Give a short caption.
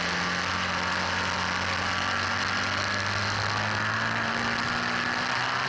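BMW R1200S air/oil-cooled flat-twin boxer engine pulling hard on track. Its pitch climbs through the revs and drops sharply several times at gear changes and braking, under a steady rush of wind noise on the bike-mounted camera's microphone.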